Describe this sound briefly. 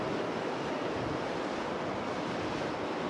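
Steady rushing noise of wind and water from on a moving boat, with no single distinct event.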